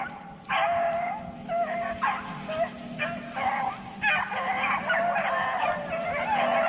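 A pack of beagles baying as they run a rabbit, their long, bending bawls overlapping. From about three and a half seconds in, more voices join and the pack is in full cry.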